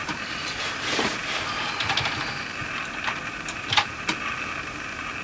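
Scattered clicks of a computer mouse and keyboard being worked, a handful of short taps spread over a few seconds, the loudest a little past three and a half seconds in, over a steady faint background hum.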